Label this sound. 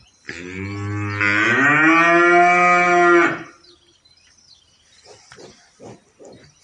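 cow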